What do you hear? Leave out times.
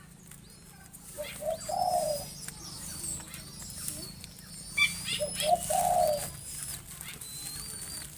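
Zebra doves.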